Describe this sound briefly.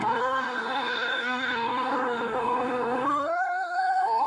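Fire engine siren on a 2001 Seagrave Marauder pumper responding to a call.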